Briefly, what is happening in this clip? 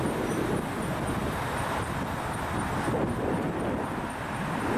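Outdoor street ambience: steady traffic noise with wind buffeting the microphone.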